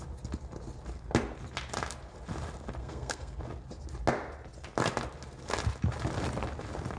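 Dry dye blocks crunching and crumbling as fingers squeeze and rub them into powder: a string of sharp crunches about a second apart, with soft crumbling between.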